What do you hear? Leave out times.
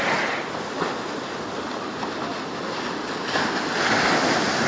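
Ocean surf breaking on the beach.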